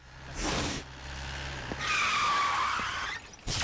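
A vehicle engine running, then tyres squealing in a skid for about a second and a half. A rush of noise comes about half a second in and again just before the end.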